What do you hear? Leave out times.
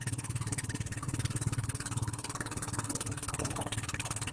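Motorised outrigger boat (bangka) engine running at a steady speed: a constant low drone with rapid firing pulses and a steady hiss above it.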